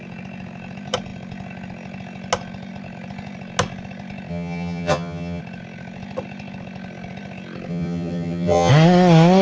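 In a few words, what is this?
chainsaw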